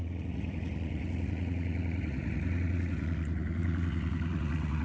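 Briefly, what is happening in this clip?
Dodge Charger Scat Pack's 392 HEMI V8, with a muffler-delete exhaust, cold-starting.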